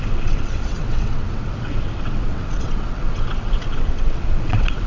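Spinning reel cranked steadily to retrieve a just-cast spinner lure, over a low rumbling noise with a few faint clicks near the end.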